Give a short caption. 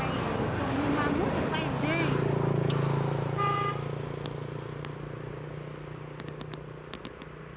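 A motor vehicle passing.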